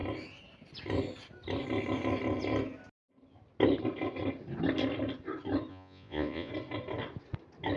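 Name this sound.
pig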